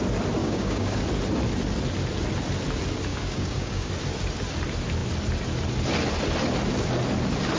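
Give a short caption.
Tornado roaring.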